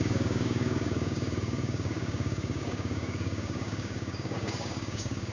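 A small engine running steadily with a fast pulse, slowly fading away, with a few faint short high chirps above it.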